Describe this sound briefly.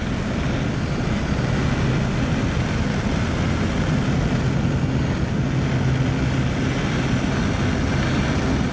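Steady drone of a high-wing propeller plane's engine at climb power after takeoff.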